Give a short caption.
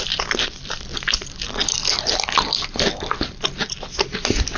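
Close-miked macarons being bitten and chewed: crisp shells crunching and crackling in many small irregular clicks, between stretches of softer chewing.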